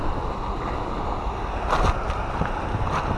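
Steady rush of water pouring over a concrete spillway, with a few light clicks about halfway through and near the end.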